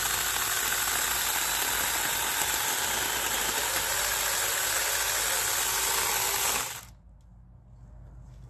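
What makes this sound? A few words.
chainsaw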